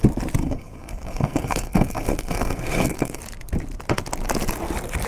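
Clear plastic shrink-wrap crinkling and tearing as it is peeled off a collector's tin by hand, an irregular crackle with a couple of sharper snaps, about two and four seconds in.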